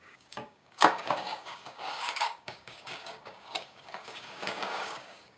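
Cardboard box and packaging being handled: rustling, with sharp knocks and clicks as items are taken out of the box's compartments. The loudest knock comes about half a second in.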